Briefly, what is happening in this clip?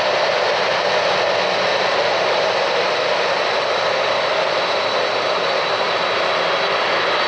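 Boeing 767 airliner taxiing, its twin turbofan engines running steadily with a high whine over the rush of jet noise.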